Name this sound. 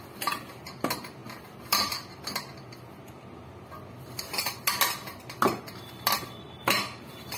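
kitchen utensils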